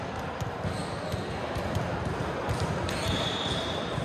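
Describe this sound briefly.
Play in an indoor sports hall: a run of sharp knocks and thuds from the game over a busy background of players' voices.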